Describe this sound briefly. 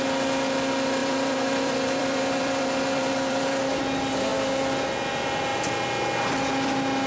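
Electric drive motors of a large forklift battery changer running with a steady, many-toned whine and hum.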